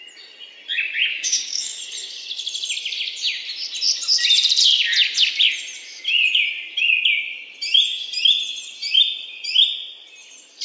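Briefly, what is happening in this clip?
Songbirds chirping and trilling: a dense chorus of quick, high repeated notes and rapid trills, overlapping with brief lulls.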